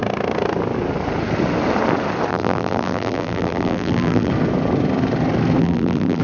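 Military helicopter flying a low display in tight banking turns, its rotor and turbine engines running with a dense, steady rumble. A thin high turbine whine over it drops slightly in pitch about halfway through.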